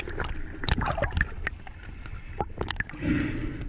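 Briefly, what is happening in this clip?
Muffled underwater noise heard through an action camera's waterproof housing.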